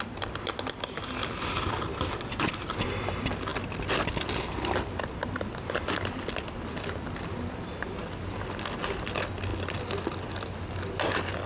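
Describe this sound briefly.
Baby tortoises shuffling on cardboard strewn with dry hay: scattered rustling, crinkling and small scratches and clicks.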